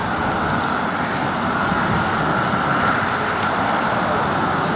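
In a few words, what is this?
diesel locomotive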